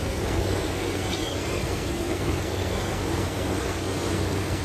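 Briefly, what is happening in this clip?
Steady rush of a ferry's churning wake water and wind, with the ship's engine droning underneath. A few faint, short high calls from the gulls following the wake come through now and then.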